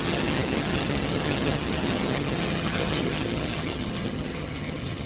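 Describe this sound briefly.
Freight train of rail tank wagons rolling past close by, a steady loud rumble of wheels on the track.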